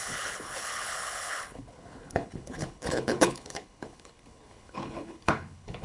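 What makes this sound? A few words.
helium tank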